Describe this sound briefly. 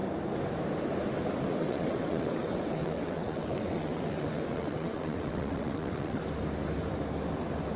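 Steady rush of a mountain river's current running over stones.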